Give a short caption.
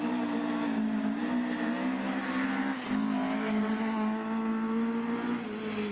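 Rally car engines revving hard.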